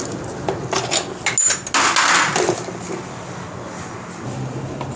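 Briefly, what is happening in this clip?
Metal clinks and rattles of tools and parts at a motorcycle's front wheel hub and axle as the wheel is being taken off.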